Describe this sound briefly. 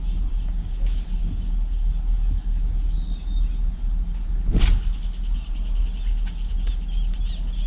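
Outdoor ambience with a steady low rumble of wind on the microphone and birds calling.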